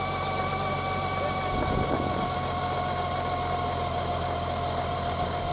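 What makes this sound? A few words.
motorcycle engine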